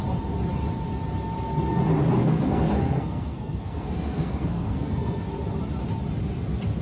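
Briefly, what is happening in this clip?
Kawasaki C151 metro train heard from on board while running between stations: steady rumble of wheels on rail, with a thin whine at one pitch that comes and goes.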